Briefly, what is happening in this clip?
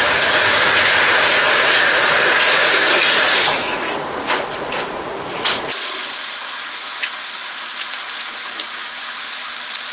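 Egg-battered stuffed tortillas frying in hot oil in a pan.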